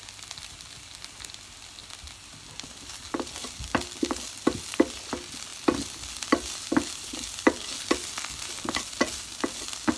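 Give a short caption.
Chopped garlic and ginger sizzling in hot oil in a metal frying pan, with a wooden spoon knocking and scraping against the pan in three spells of stirring.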